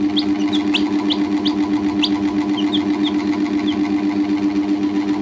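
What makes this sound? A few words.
chick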